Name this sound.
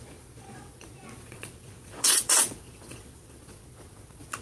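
slurping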